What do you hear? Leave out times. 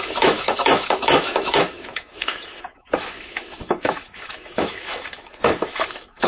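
Brine being injected into a raw pork loin with a hand-pumped pressure sprayer and needle: scattered clicks and taps.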